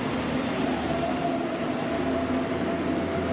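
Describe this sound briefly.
Munich S-Bahn class 423 electric multiple unit running along the platform: a steady rumble of the cars under an electric motor whine held at a few fixed pitches that drift slightly.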